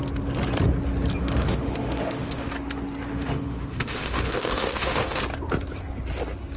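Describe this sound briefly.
Handling sounds of a paper takeout bag being carried and set down.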